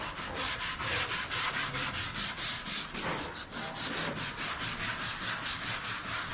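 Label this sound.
sandpaper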